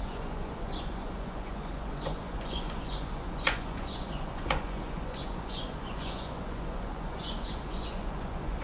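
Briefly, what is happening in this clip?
Small birds chirping in quick high calls throughout, with a few sharp clicks and taps from work on the bicycle's rear gear mechanism.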